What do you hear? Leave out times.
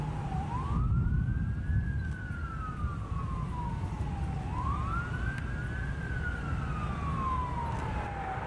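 Warning siren wailing.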